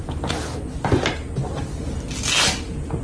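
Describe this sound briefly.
Handling noises from a fabric posture-correction belt.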